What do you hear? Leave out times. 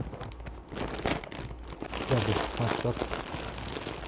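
A plastic packet of dry noodles being torn open.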